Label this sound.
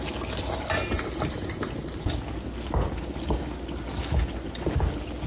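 frying pan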